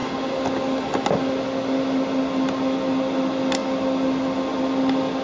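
Steady low electrical hum of a workshop, with a couple of faint clicks about one and three and a half seconds in.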